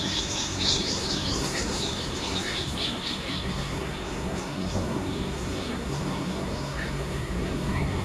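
Small birds chirping in quick, repeated high notes over a steady outdoor background hiss; the chirping is dense at first, thins out in the middle and picks up again at the very end.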